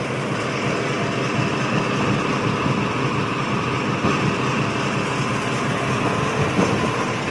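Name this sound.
diesel locomotive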